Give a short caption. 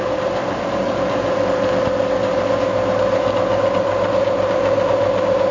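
1995 Bridgeport V2XT CNC vertical machining center running under power: a steady mechanical hum with a constant mid-pitched whine over it.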